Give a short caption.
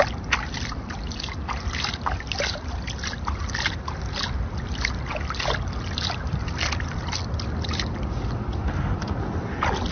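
Shallow seawater lapping and sloshing against a concrete seawall, with a steady stream of small splashes and trickling clicks over a low rumble.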